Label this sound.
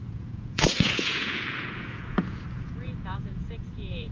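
rifle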